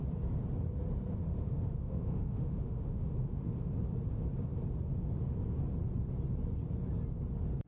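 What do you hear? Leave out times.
Steady low rumble of an Airbus A330 airliner heard from inside the cabin: engine and airflow noise.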